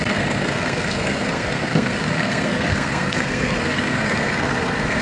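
Steady low drone of a boat engine running, with one short knock about two seconds in.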